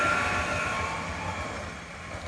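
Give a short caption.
Class 442 (Bombardier Talent 2) electric multiple unit running through without stopping.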